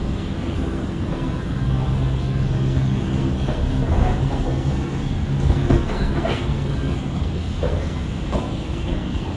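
Steady low mechanical hum over constant background noise, with a few faint short sounds in the middle.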